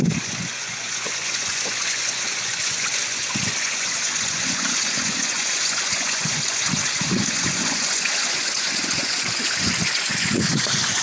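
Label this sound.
waterfall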